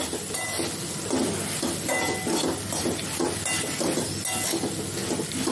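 Metal spatula scraping and knocking against a metal kadhai, about every half second, as sliced okra and ground spices are stir-fried in sizzling oil.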